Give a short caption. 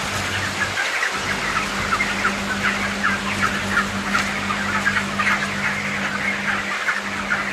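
A large flock of white broiler chickens calling continuously in their shed: many short, overlapping high calls. A steady low hum runs underneath.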